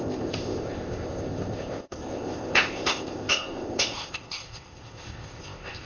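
Sharp clicks and knocks from hands handling the stripped HT cable cores and their insulation, four of them close together between about three and four seconds in, over a steady background noise that cuts out for an instant about two seconds in and drops away about four seconds in.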